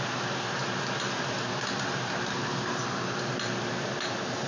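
Steady hiss with a handful of short, sharp clicks at irregular spacing; the two loudest come about three and a half and four seconds in.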